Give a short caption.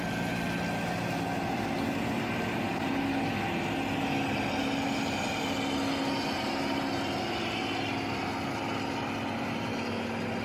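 John Deere self-propelled windrower's diesel engine and mowing header running as it cuts grass. The sound grows louder as the machine approaches.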